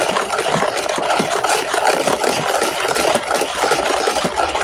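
Wire whisk beating a wet batter in a mixing bowl: a fast, steady run of small clicks and scraping as the wires strike the bowl.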